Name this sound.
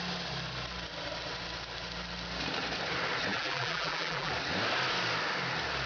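car engine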